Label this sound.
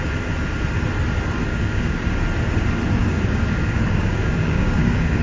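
background noise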